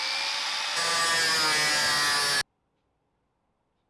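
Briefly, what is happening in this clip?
INGCO angle grinder with a thin cutting disc slicing through a car door's sheet-metal outer skin: a loud, steady high whine with grinding noise.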